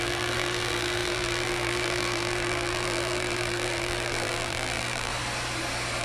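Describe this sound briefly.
Lydsto W2 robot vacuum running on a hard tile floor.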